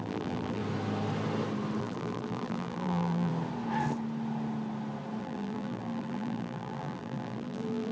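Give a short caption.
Nissan 350Z's 3.5-litre V6 heard from inside the cabin at speed, its note climbing under acceleration and dropping back at gear changes and lifts for corners, over steady road and tyre noise.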